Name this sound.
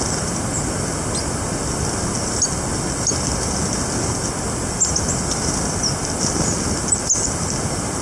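bird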